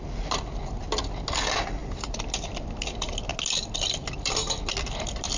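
Plastic clips on a CRT deflection yoke's housing being snapped and pried off by hand to free the copper coils: irregular sharp clicks and clatters of hard plastic, the loudest a little under three and a half seconds in.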